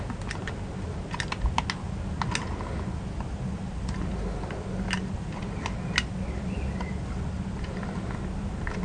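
Scattered light clicks and taps as hands turn and adjust a CD clock face fitted with a plastic clock mechanism and glued-on dominoes, lining the hanging hook up with the 12. The clicks are irregular and come in a cluster in the first few seconds, with a few more around the middle, over a faint low hum.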